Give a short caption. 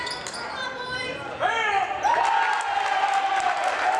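The sound of a basketball game in a gymnasium: shouting voices, the ball bouncing on the hardwood and sneakers squeaking.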